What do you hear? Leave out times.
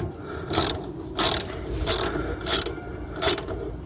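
A ratchet wrench worked back and forth in about six short, evenly spaced strokes, its pawl rasping on each swing, tightening a bolt during reassembly of the motorcycle's rear suspension; the last stroke is fainter.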